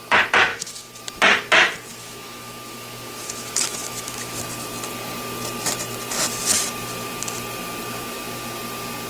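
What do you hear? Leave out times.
Trading cards and a rigid plastic card holder handled on a tabletop.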